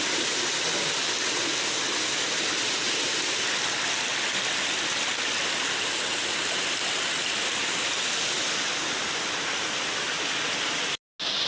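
Steady rush of water flowing over the rocks of a boulder-strewn stream. Near the end it cuts out for a moment and comes back louder and closer, as water spilling down a small rock cascade.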